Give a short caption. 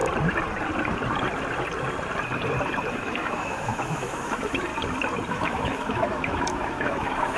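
Underwater ambience on a reef.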